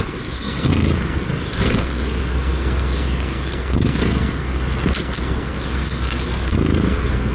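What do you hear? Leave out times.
About six short thumps at irregular intervals, over a faint steady outdoor background.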